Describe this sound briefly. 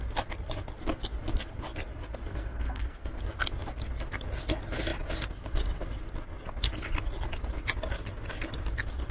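Close-miked eating: continuous chewing with wet mouth clicks and lip smacks in a rapid, irregular run.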